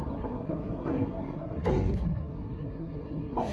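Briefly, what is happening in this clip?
Prague metro train's sliding doors closing.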